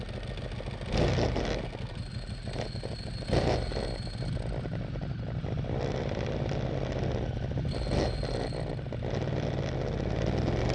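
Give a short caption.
Sport bike engine accelerating through the gears, its pitch rising and stepping with each shift, heard from a camera mounted low on the motorcycle, with wind and road noise building as speed climbs.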